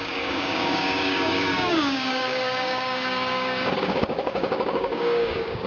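Hill-climb race car engine at high revs passing close; its pitch drops sharply about two seconds in, then the exhaust turns to a rapid pulsing about four seconds in and fades near the end.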